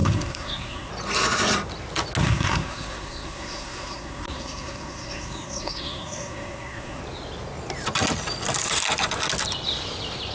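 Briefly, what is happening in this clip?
Wooden branches knocking and scraping together in a few short bursts.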